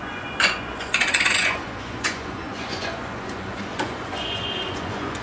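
Steel plate and spoon clinking and scraping against a steel cooking pot as chopped vegetables are pushed into boiling water and stirred: a short clatter about half a second in, then scattered single clinks.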